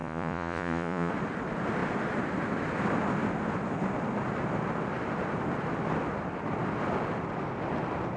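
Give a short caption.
Steady rush of wind buffeting the camera microphone on a fast bicycle descent.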